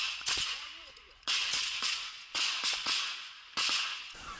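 A volley of shotgun shots at geese flying overhead: about five loud reports spread over four seconds, each with a short ringing tail, and a few fainter shots between them.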